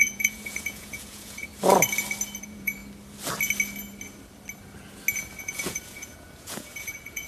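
Small bell on the English Pointer's collar tinkling irregularly as the dog moves through the grass, with a few short noises mixed in, the loudest about one and a half seconds in.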